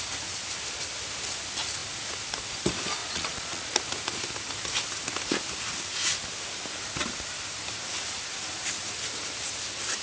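Scattered light taps and clicks over a faint steady low hum.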